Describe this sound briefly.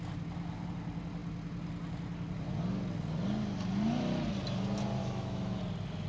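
Formula Offroad buggy's engine running at steady revs.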